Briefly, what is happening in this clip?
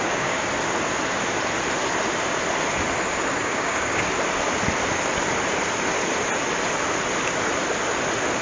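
Steady rush of a mountain creek's flowing water.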